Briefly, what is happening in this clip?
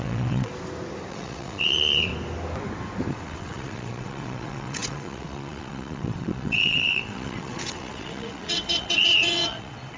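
Steady roadside traffic of passing cars, broken by about four short, shrill whistle blasts from a traffic police whistle, with voices talking.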